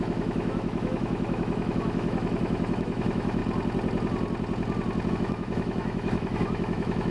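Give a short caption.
Wooden motor ferry boat's engine running steadily, with a fast, even throb that holds one pace throughout.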